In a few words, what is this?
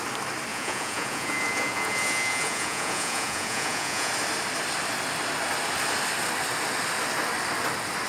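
rain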